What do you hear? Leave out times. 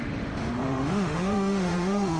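Yamaha YZ125 two-stroke motocross engine revving hard, its pitch repeatedly climbing and dropping as the throttle is worked through the gears and corners, heard up close from on the bike.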